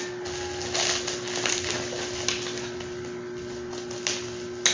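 Bubble wrap crinkling and rustling in the hands as a parcel is unwrapped, in uneven bursts: one at the start, a couple around a second or two in, and a sharp one near the end. A steady hum runs underneath.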